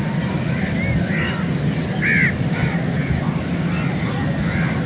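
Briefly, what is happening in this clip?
Birds calling in short, scattered chirps over a low, steady background rumble.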